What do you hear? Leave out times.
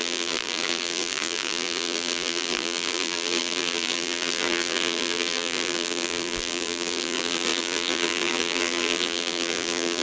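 A ribeye steak sizzling in foaming butter with thyme and garlic in a cast-iron skillet.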